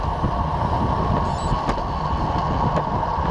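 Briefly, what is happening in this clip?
Steady rush of wind and tyre-on-asphalt road noise picked up by an action camera mounted on a road bike at racing speed.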